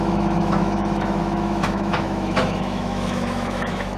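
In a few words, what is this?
excavator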